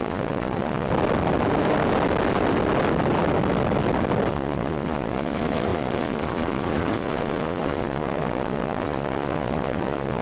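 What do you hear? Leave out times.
Heavy wind rushing over a handlebar-mounted camera's microphone on a moving Suzuki GSX 750 F Katana. Beneath it, the bike's inline-four engine note is faintly heard, its pitch drifting slowly up and down with the throttle.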